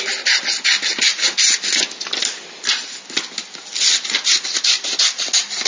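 Paper being cut to a pointed boat shape: an uneven run of short, rasping cutting strokes, a few each second, briefly thinning out around the middle.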